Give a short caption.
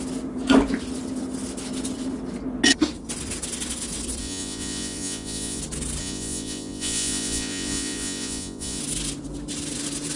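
Hand work on scrap metal parts.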